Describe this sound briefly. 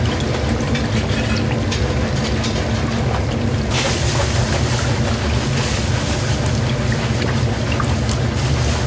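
Hot oil bubbling and crackling steadily in a large commercial deep fryer as a giant breaded pork cutlet fries, over a steady low hum.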